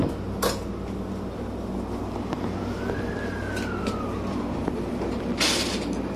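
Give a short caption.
Commuter electric train standing at a station platform, its onboard equipment giving a steady low hum.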